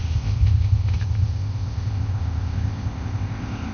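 Fingers picking at a dry, diseased cotton boll, giving a faint crackle or two, over a steady low rumble and a thin, steady high whine.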